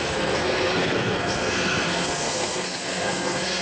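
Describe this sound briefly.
Freight train of covered hopper cars rolling past, its steel wheels rumbling and clacking on the rails with a faint high squeal.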